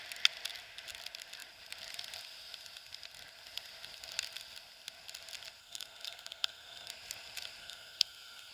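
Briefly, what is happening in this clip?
Choppy water hissing and crackling around a stand-up paddleboard as it runs downwind through whitecaps, with many scattered sharp clicks of spray and drops hitting the camera.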